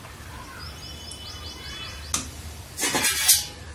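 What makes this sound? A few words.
pot lid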